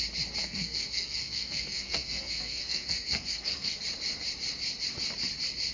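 A steady, high-pitched insect chorus pulsing about six times a second, with a couple of faint plastic clicks as the spray mop's handle is worked onto its mop frame.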